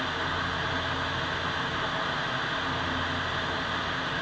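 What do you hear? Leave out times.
Steady rushing air noise of a paint spray booth's ventilation.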